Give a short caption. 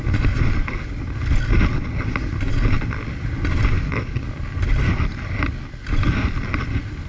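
Skis sliding and scraping over groomed snow.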